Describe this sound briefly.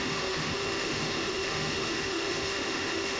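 Space Shuttle solid rocket booster burning during powered ascent after throttle-up, heard through the booster's onboard camera as a steady, unbroken roar.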